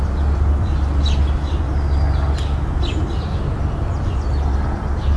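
Outdoor ambience: a steady low rumble with scattered short bird chirps over it.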